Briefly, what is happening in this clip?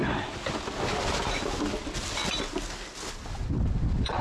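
Plastic garbage bags and packaging rustling and crinkling as hands rummage through a dumpster, with bottles and cans clinking and knocking against each other.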